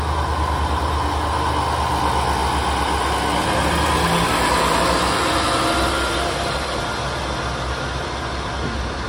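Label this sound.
diesel train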